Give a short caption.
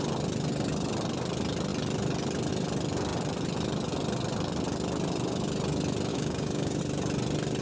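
Small fishing boat's engine running steadily at an even speed.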